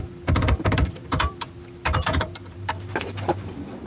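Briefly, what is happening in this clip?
Hammer tapping a screwdriver used as a punch against the brake pad retaining pins of a BMW F80 M3 caliper, driving the pins loose.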